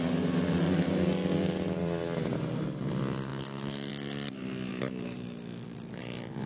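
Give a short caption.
A pack of grasstrack racing motorcycles at full throttle, several engines overlapping and revving up and down as they race through a bend and down the straight, growing quieter as they pull away.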